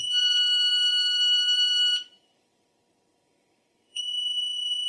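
A click, then the 6th Sense International intruder alarm panel's exit tone: a steady high-pitched beep lasting about two seconds, repeated after a two-second gap. The beeping means the exit delay is running before the alarm arms itself.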